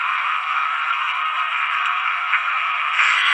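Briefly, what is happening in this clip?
H0-scale Märklin model BR 212 diesel locomotive running slowly on three-rail track: a steady rattling, rushing wheel-and-motor noise.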